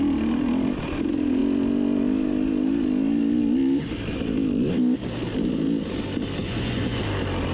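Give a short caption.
KTM 300 single-cylinder two-stroke dirt bike engine under way off-road, its revs rising and dropping again and again with the throttle and gear changes.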